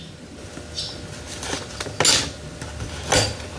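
Metal scriber scratching layout lines onto copper plate: a few light, short strokes, then two louder, sharp scrapes in the second half.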